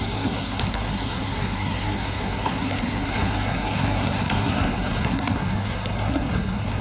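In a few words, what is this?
skid steer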